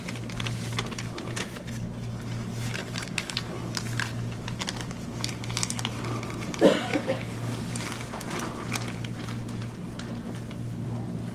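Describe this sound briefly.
Paper rustling and crinkling in a hushed room, with scattered small clicks and knocks.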